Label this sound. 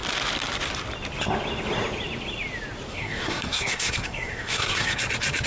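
knife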